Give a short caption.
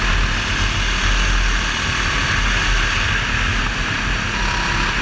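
Go-kart engine running hard through a lap.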